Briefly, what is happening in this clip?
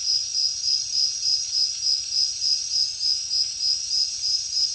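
Crickets chirping in a steady chorus.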